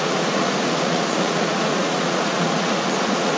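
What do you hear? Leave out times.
River water flowing, a steady rush of current.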